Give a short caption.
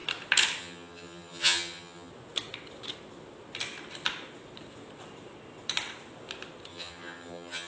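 Light, irregular clicks and taps of thin subtraction-board strips knocking together as they are gathered and laid into their wooden box, with a few louder knocks among them.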